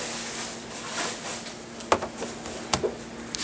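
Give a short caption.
Handling noise.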